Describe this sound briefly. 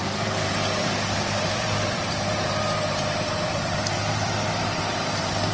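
Crawler bulldozer's diesel engine running steadily as the dozer pushes soil and rock with its blade.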